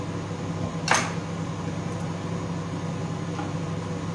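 Steady low hum of a microwave oven running as it precooks asparagus, with one short sharp scrape of a knife on a sweet potato being peeled about a second in.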